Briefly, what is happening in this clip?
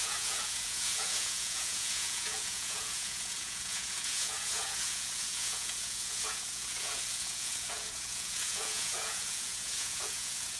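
Rice vermicelli frying in hot oil with garlic in a nonstick frying pan, sizzling steadily while being stirred and tossed with chopsticks. Frequent short, irregular scrapes come from the chopsticks turning the noodles in the pan.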